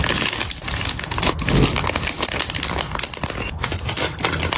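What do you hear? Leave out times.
Close-miked crinkling and rustling of paper and clear plastic photocard sleeves being handled and folded, with many small sharp clicks and crackles.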